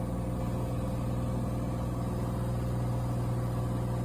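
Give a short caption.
Cessna 182's piston engine and propeller droning steadily in cruise, heard from inside the cabin.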